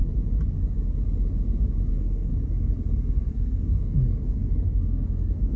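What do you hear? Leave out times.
A car driving on a paved road, heard from inside the cabin.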